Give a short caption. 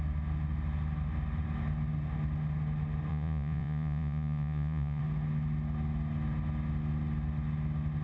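A 1948 Piper PA-15 Vagabond's engine and propeller running loud and steady at constant pitch through the takeoff and climb-out, heard from inside the cabin.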